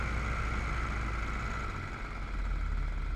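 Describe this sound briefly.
Small drone's motors and propellers whining steadily, heard from the aircraft itself.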